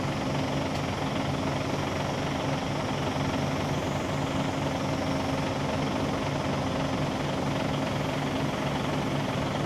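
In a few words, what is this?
diesel engine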